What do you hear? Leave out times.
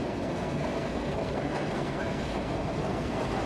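Mixed freight train of boxcars, centerbeam flatcars and tank cars rolling past at close range: a steady, loud rumble of steel wheels on rail with a clickety-clack over the rail joints.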